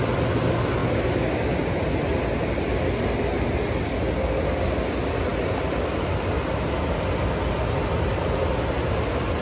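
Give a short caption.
First a low, muffled rumble inside the car.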